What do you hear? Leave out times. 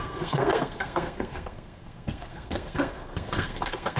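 Handling noise of a portable air compressor and its coiled air hose being moved and set in place: irregular knocks, clatters and rattles in three bunches.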